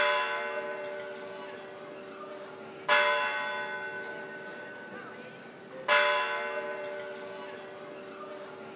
At the Parroquia De San Andrés in the evening. The sound of the hour bells.
international city sounds - topographic field recordings and social ambiences